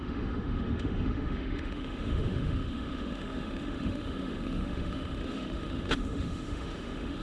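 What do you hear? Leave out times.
Steady wind and tyre rumble picked up by a bicycle-mounted camera while riding on a paved trail.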